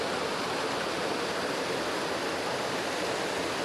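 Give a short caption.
Small waterfall running over rocks: a steady, unbroken rush of falling water.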